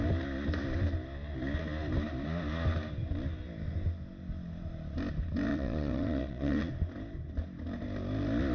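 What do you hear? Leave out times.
Off-road dirt bike engine heard close up, revving up and down over and over as the rider throttles and shifts through the trail, with scattered knocks and rattles.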